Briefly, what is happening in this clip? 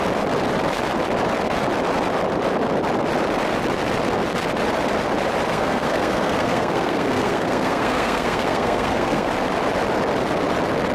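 Steady wind buffeting the microphone on the open deck of a car ferry under way, mixed with the rush of sea water along the hull.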